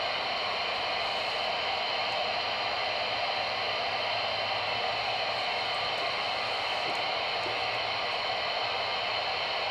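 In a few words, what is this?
CB radio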